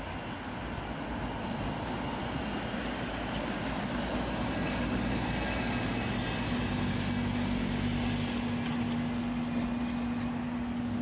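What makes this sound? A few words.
tram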